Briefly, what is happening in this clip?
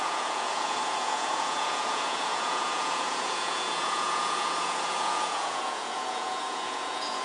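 Robot vacuum cleaner running, a steady whirring hum from its suction fan and brushes.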